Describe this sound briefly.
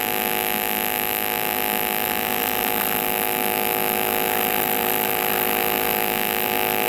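Everlast 200DV AC TIG arc on cast aluminium, buzzing steadily with many even tones.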